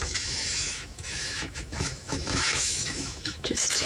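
A page of old book paper being folded over and creased by hand: a soft brushing of paper on paper for about a second, then scattered light crackles as the fold is pressed, with a sharper one near the end.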